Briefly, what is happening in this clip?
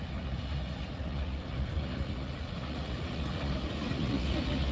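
Narrow-gauge steam locomotive and its goods wagons approaching and passing close by, the exhaust, hiss and rolling of the train growing louder until it is alongside.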